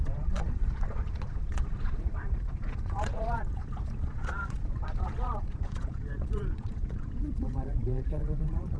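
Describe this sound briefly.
Steady low rumble of wind and sea on a small outrigger fishing boat at sea, with voices calling out now and then and scattered knocks.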